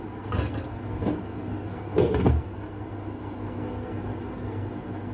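A spatula knocks against a nonstick pan, then a glass cooking lid is set down on the pan with a double clatter about one and a half seconds in. A steady background hum runs underneath.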